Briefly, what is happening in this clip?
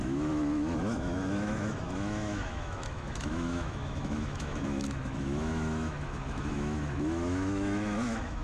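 Dirt bike engine under hard riding, its pitch repeatedly rising and falling as the throttle is opened and closed and the gears change.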